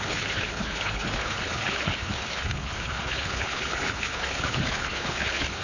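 Sauce sizzling and bubbling around fried chicken pieces in a hot pan, a steady crackling hiss.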